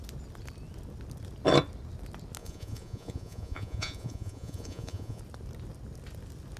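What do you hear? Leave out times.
Beef steaks sizzling on a cast-iron grill grate over charcoal.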